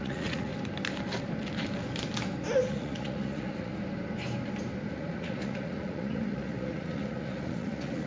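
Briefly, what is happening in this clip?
Scattered light clicks and taps of a toddler handling a pot and spoon, over a steady low hum.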